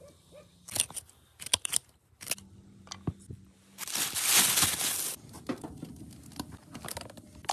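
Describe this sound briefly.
Knife cutting raw pike into pieces on a wooden block: a handful of short, crunchy cuts and knocks of the blade on the wood.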